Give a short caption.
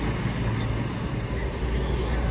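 Class 221 Super Voyager diesel-electric multiple unit running past along the platform, its underfloor diesel engines humming under a rush of wheel and body noise.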